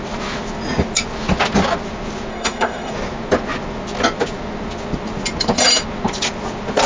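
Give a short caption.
Scattered clicks and clinks from handling a stainless steel mixer bowl, metal dough hook and plastic dough scraper, over a faint steady hum.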